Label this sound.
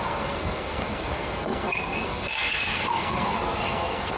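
tennis ball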